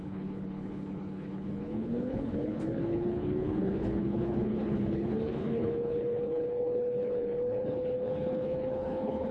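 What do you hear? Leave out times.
Mercedes-Benz Citaro O 530 CNG city bus's natural-gas engine and drivetrain heard from inside the passenger cabin.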